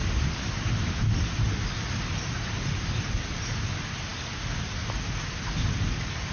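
Rain falling steadily, with a low, uneven rumble underneath that swells about a second in.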